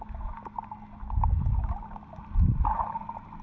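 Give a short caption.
Underwater sound picked up by a camera held below the surface while snorkelling.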